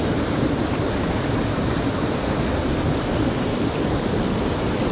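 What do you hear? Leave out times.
Creek water rushing steadily past, an even, unbroken noise.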